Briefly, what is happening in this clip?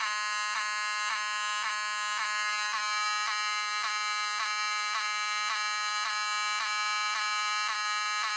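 Spectronics-branded Wheelock 7002T-24 mechanical fire alarm horn sounding continuously, set off from a pull station. It gives a loud, harsh buzzing tone with short, regular dropouts, the horn skipping a beat with each flash of the unit's strobe.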